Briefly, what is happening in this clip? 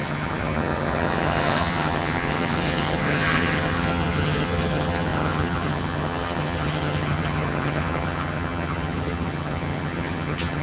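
Road traffic on a busy city street.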